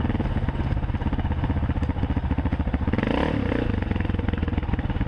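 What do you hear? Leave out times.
Cagiva W16 enduro motorcycle engine running while riding a dirt trail, its revs rising and falling with the throttle.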